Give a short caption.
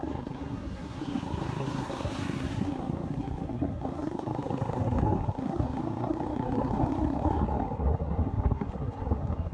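Street traffic heard from a moving motorcycle: engine and road noise with other motorbikes and cars around.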